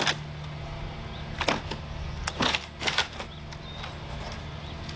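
Weathered wooden playset railing being pried apart by hand: several sharp cracks and knocks as the old wood and its fastenings give way, over a steady low hum.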